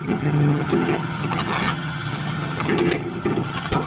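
Chicken eggs and fingers tapping and clicking against the plastic egg-turner tray of a Nurture Right 360 incubator as the eggs are set in place, a few sharp clicks scattered through, over a steady low hum.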